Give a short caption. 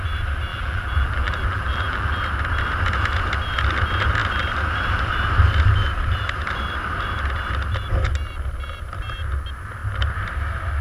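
Steady rush of in-flight airflow over the camera microphone, with a paragliding variometer beeping in short, evenly repeated high tones, the vario's climb signal for rising air.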